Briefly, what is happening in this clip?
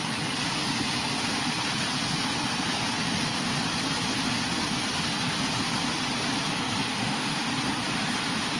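Steady rushing of muddy floodwater pouring over a concrete spillway, an unbroken roar of churning water.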